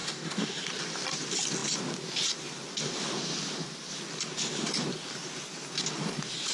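Cross-country skis swishing and crunching through deep fresh snow, with irregular sharp clicks and taps throughout.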